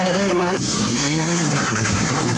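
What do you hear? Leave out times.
Rally car engines revving hard, the pitch climbing and dropping again and again through gear changes and lifts.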